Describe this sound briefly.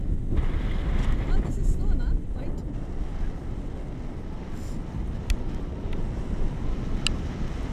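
Wind rushing over the camera microphone in paragliding flight, a loud, steady low rumble.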